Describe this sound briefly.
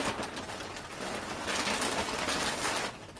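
Plastic packaging crinkling and rustling as a plastic-wrapped garment is handled and pulled out of a poly mailer bag.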